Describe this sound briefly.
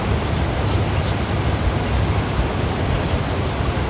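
Steady rushing of a stream's flowing water.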